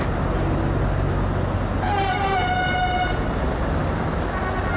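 A truck horn sounds once, about two seconds in, for just over a second, its pitch dipping slightly at the start, over the steady low running of queued diesel truck engines.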